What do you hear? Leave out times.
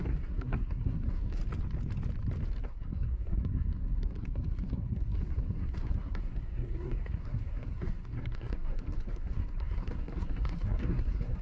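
A mountain bike running downhill on a dry, rocky dirt trail: a steady rumble of wind and tyre noise, with frequent small rattles and knocks from the bike as it goes over bumps.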